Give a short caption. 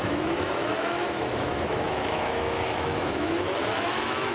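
Several demolition derby trucks' engines revving hard and falling back, over and over, with pitches sweeping up and down as they accelerate in the mud.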